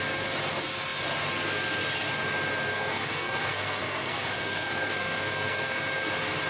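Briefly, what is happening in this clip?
Vacuum cleaner running steadily, its motor giving a constant whine over a loud rushing hiss.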